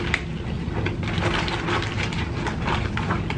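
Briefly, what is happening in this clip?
Close-up eating sounds: food being chewed.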